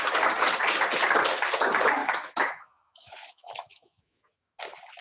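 Audience applauding for about three seconds, then stopping, followed by a few faint bumps and rustles.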